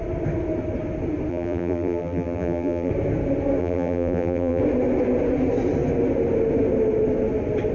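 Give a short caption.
Detroit People Mover car running on its elevated guideway, heard from inside: a steady rumble of steel wheels on rail under the whine of its linear induction motors.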